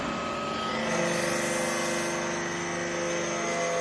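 Hydraulic metal-swarf briquetting press on its pressing stroke: the hydraulic power unit runs under load with a steady whine as the ram drives down into the mould. A sharp click comes near the end.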